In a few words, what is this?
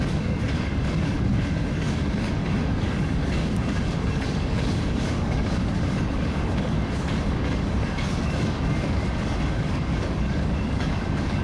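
freight train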